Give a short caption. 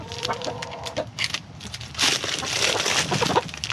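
Chickens clucking close by.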